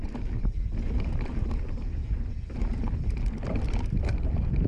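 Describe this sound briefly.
A mountain bike descending a dirt trail at speed: wind buffeting the camera microphone, tyres rolling over dirt and roots, and the bike rattling and knocking over bumps.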